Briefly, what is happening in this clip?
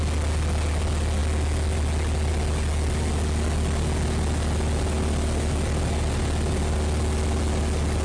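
Cessna 172's piston engine and propeller running steadily in flight, a loud, unchanging low drone heard inside the cockpit.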